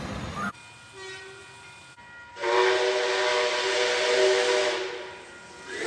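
Steam locomotive's chime whistle blown in two long blasts, a steady chord of several notes, the first about two and a half seconds in and the second about five and a half seconds in. Before it, the noise of a passing diesel locomotive cuts off under half a second in.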